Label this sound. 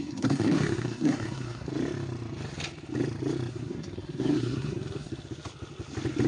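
dirt bike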